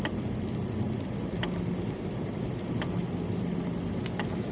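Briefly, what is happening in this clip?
Steady engine and tyre drone heard inside a moving car on a wet road, with a few faint clicks scattered through it.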